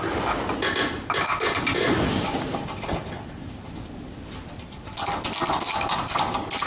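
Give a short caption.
Ratchet wrench clicking in quick runs as the bolts of the transmission bearing retainer are run in and snugged up against the cast-iron housing.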